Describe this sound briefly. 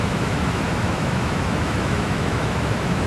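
A large waterfall and rapids in flood, swollen muddy water pouring over the falls with a steady, even rushing.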